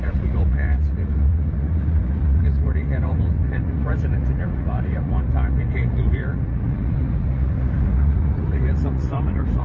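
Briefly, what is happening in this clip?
Car driving, heard from inside the cabin.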